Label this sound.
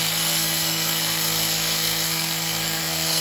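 concrete saw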